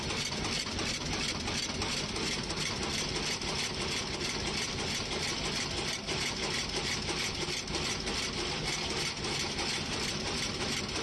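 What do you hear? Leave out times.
Radial-lead auto-insertion machine running steadily, with a dense, rapid mechanical clatter as its component chain feeds taped radial parts to the insertion head.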